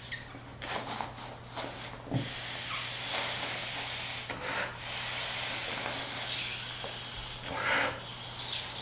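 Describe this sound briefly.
Inflatable camping pillow, the ENO Headtrip, being blown up by mouth: long airy blows into its valve, broken by short pauses for breath.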